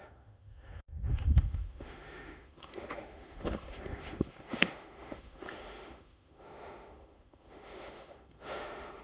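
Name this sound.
breathing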